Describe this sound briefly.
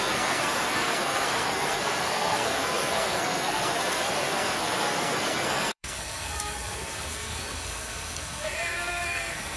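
Floodwater rushing and churning across a flooded station concourse: a loud, steady rush of water.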